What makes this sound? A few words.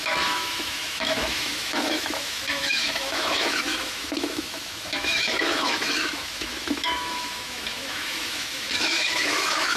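frying food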